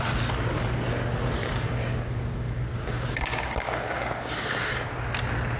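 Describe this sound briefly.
Ice skates scraping and gliding on rink ice, with a steady low hum underneath. Two sharp clacks.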